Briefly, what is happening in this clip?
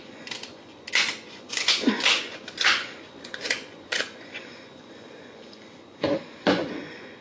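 Kitchen shears snipping through the hard, spiny shell of a king crab leg: a quick run of sharp cracks and crunches.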